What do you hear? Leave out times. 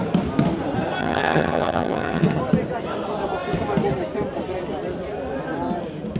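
Futsal ball being kicked and bouncing on a sports-hall floor, with players' shouts echoing in the large hall.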